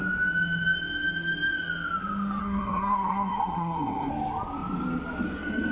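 Emergency-vehicle siren wailing in a slow rise and fall: it holds high, slides down over a few seconds, then climbs quickly again about four and a half seconds in. A low hum of street traffic runs underneath.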